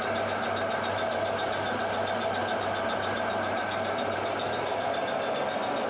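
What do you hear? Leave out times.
Supertatramat automatic front-loading washing machine running: a steady, unchanging mechanical drone with a low hum and a held mid-pitched tone.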